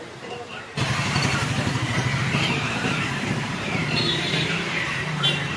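Street traffic noise: a motor vehicle engine running close by, coming in suddenly about half a second in over quieter street ambience, with voices mixed in.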